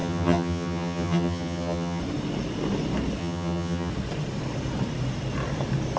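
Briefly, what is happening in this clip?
OO gauge model steam locomotive hauling a train of milk tank wagons along the track: a steady electric-motor hum with scattered clicks of the wheels over the rail joints.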